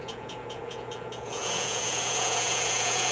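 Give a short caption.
Drill press motor running steadily while a 3/16-inch bit drills out holes in an aluminium hub-motor end cover to enlarge them for cooling.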